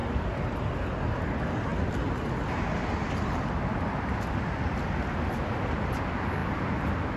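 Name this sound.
vehicle noise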